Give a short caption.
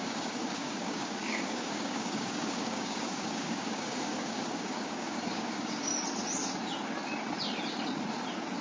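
Steady outdoor background hum in a garden.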